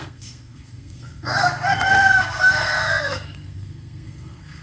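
A rooster crowing once, a single call of about two seconds starting about one and a half seconds in.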